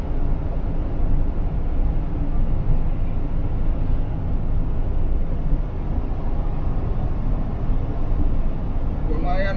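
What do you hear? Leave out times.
Semi truck driving at highway speed, heard from inside the cab: a steady low engine drone with road and tyre noise.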